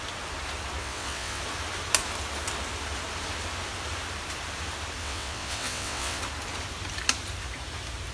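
Steady outdoor hiss with a low hum, broken by a few sharp snaps, the loudest about one and a half seconds in and about a second before the end: dry nipa palm debris cracking underfoot as a person shifts his footing.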